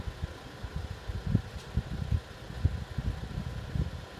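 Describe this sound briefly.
Diesel engines of parked coaches left idling, a steady hum under uneven low rumbles that come and go.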